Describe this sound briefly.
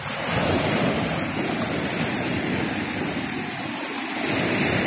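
Rough Baltic Sea surf breaking and washing up a sandy beach, a steady rushing that swells and eases with each wave.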